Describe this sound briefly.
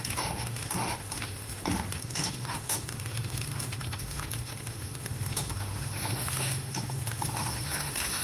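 Beaten egg frying in hot oil in a pan, sizzling steadily, with a utensil scraping and tapping against the pan many times.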